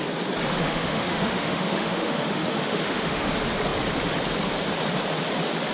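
Steady rushing of a small mountain stream, with a small waterfall pouring into a pool.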